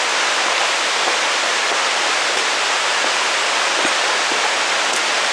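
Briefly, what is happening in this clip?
Steady rushing noise of flowing water, slowly growing louder, with a few faint ticks scattered through it.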